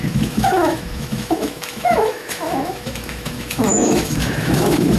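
Five-week-old Italian Greyhound puppies playing, giving several short, faint squeaky yips and whines, the loudest about four seconds in.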